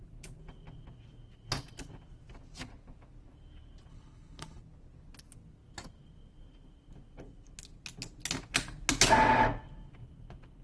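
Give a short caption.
Epson L3250 ink-tank printer running its initial ink charge: irregular mechanical clicks and ticks.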